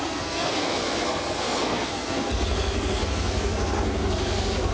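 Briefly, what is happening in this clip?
Airbrush spraying paint, a steady hiss of air.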